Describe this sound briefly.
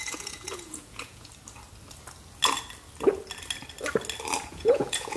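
Close-up eating and drinking sounds: chewing, wet mouth smacks and a few sharp clicks and clinks.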